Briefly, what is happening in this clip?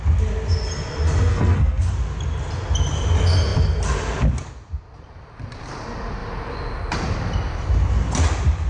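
Badminton rally on a wooden court: sharp racket strikes on the shuttlecock and footfalls, with short high squeaks of shoes on the floor, in a large hall over a steady low rumble.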